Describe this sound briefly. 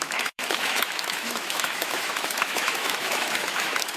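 Audience applauding.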